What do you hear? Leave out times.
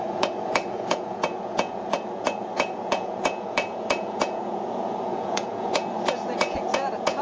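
Hand hammer drawing out the red-hot wrought-iron rein of a pair of tongs on an anvil.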